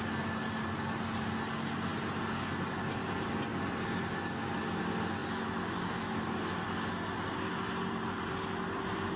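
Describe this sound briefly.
Self-propelled forage harvester working under load: a steady engine note beneath a dense, even rush of chopped crop being blown out of the spout.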